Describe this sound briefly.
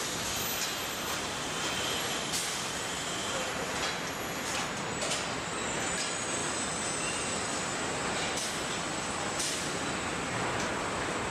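Truck assembly-line machinery.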